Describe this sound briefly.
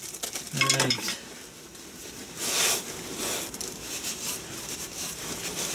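Rustling of a cloth rag handled by hand, with scattered light clicks and clinks of small parts.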